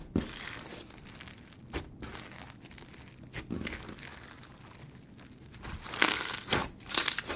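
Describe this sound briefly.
Clear bingsu slime packed with crunchy bingsu beads being stretched, squeezed and poked by hand: dense crunchy crackling with sharp clicks and pops.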